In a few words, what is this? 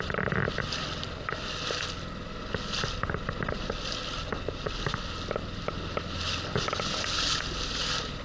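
boat motor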